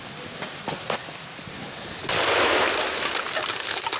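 A single loud bolt-action rifle shot about two seconds in, its report ringing away through the forest for over a second, followed by lighter scattered cracks and snaps.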